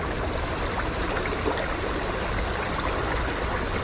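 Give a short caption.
Small fast-flowing stream: a steady rush of running water.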